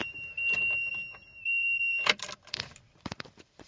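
A truck's dashboard warning buzzer gives one steady high-pitched tone that cuts off a little over two seconds in. A few sharp clicks and brief rattles follow.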